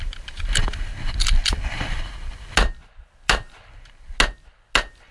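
Ruger LCP .380 pocket pistol: a few small clicks of magazine handling during a reload, then four shots fired about two-thirds of a second to a second apart.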